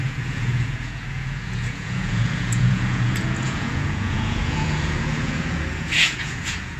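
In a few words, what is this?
vehicle engine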